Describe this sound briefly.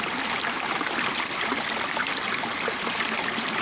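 Shallow rocky stream trickling over stones, a steady sound of running water.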